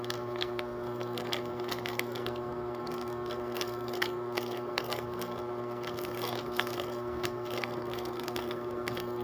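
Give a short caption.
Plastic coffee sachet crinkling while a spoon scrapes and taps the powder out of it into a mug: irregular small crackles and ticks over a steady hum.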